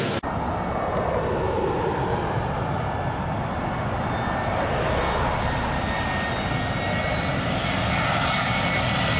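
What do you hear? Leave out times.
Twin-engine jet airliners on final approach passing low overhead: a loud, steady engine rumble with a high fan whine that slides down in pitch as each jet goes over.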